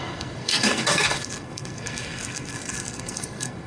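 Crinkling of a candy bar's plastic wrapper as it is handled: a few sharp rustles about a second in, then quiet.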